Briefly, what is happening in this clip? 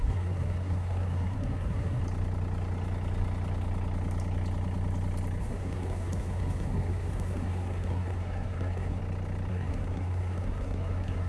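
Takeuchi TB125 mini excavator's diesel engine running steadily at idle.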